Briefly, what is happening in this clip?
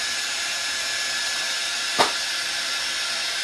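Handheld craft heat gun blowing steadily, a hiss of air with a faint motor whine, as it dries freshly applied chalk paste.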